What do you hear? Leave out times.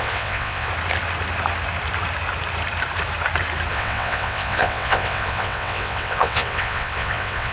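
Chopsticks and spoons clicking and tapping against plastic takeout containers while eating. The clicks are scattered.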